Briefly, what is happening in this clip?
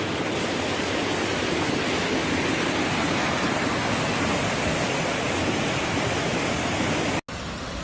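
Muddy floodwater rushing over the rocky spillway of an overflowing reservoir, a loud steady rush of water.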